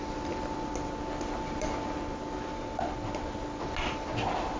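Sparse light clicks and taps of a utensil against dishware as potato purée is served out, the sharpest clack a little after three and a half seconds in, over a faint steady hum.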